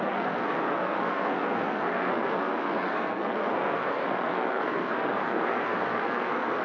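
CB radio receiver hissing steadily with its squelch open: band static with no station transmitting.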